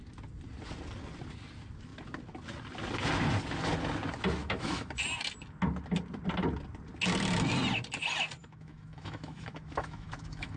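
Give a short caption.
Hand tools working the 15/16-inch bolts on the skid plate of a John Deere 640D skidder: scattered metal clicks, clanks and scrapes.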